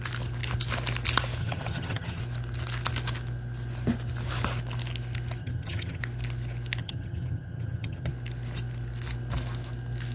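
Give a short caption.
Clear packing tape being picked at and peeled off a cardboard mailer, with irregular crackling, crinkling and tearing. A steady low hum runs underneath.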